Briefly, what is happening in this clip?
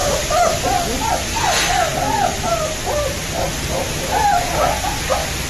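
German Shepherd puppies whimpering.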